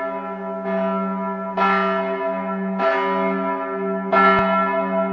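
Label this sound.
church bell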